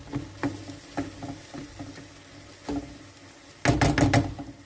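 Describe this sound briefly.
Plastic spatula stirring and scraping menemen in a frying pan, with the eggs, tomatoes and cheese sizzling softly.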